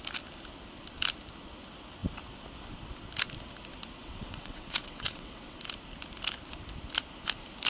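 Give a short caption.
Plastic 3x3 puzzle cube being turned one-handed.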